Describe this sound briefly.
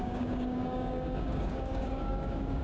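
Running sound of a Sangi Railway Hokusei Line 270-series narrow-gauge electric train, heard from aboard: a motor whine rising slowly in pitch as it accelerates, over the steady noise of wheels on the track.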